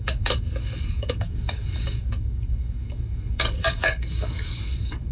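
A spoon scooping yogurt parfait from a clear plastic cup and clicking against it: a few sharp clicks in the first second, then a quick cluster of louder clicks about four seconds in, between quiet eating sounds.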